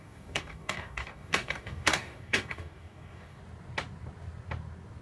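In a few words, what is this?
clicks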